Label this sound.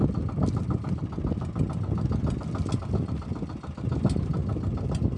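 boat engine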